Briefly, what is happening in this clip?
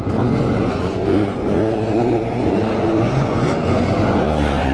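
Sidecar motocross outfits' engines racing on the track, revving hard and rising and falling in pitch as the riders work through the gears.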